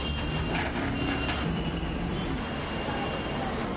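Steady low rumble of a vehicle running and street traffic, heard from inside a moving car.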